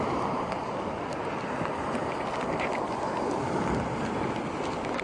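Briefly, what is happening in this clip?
Surf breaking and washing up a sandy beach, with strong wind buffeting the microphone.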